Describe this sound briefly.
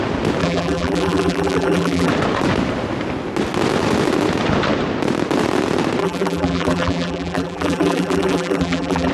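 Fratelli Pannella aerial fireworks display: a dense, continuous barrage of shell bursts and crackle.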